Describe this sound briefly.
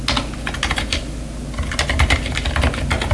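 Typing on a GK64 mechanical keyboard with stock Cherry MX Silent Red linear switches (rubber-dampened), foam in the case and under the plate, and PBT XDA keycaps: a quiet, muted stream of keystrokes with a few louder key strikes.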